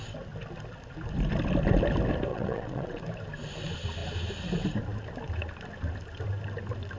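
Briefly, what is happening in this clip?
Scuba diver breathing through a regulator underwater.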